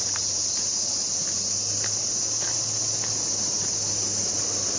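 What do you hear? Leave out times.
A steady, high-pitched chorus of summer insects.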